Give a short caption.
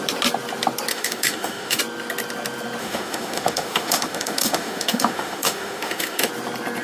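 Irregular small clicks and taps of a screwdriver and plastic and metal parts being worked on a Schneider NSX 630A moulded-case circuit breaker while a motor mechanism is fitted onto it, with a faint steady hum underneath.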